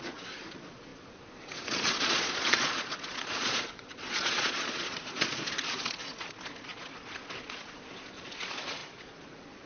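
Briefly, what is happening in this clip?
Crumpled packing paper and wrapping being pulled out of a cardboard box, crinkling in irregular bursts.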